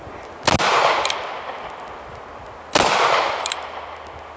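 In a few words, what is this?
revolver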